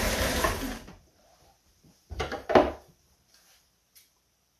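Kenmore 158 sewing machine running on its motor, declutched to wind a bobbin, then winding down to a stop about a second in. Two sharp knocks follow a little over two seconds in, the second louder.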